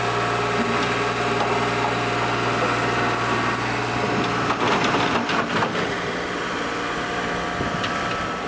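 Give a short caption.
New Holland L785 skid steer's diesel engine running steadily as the machine drives about.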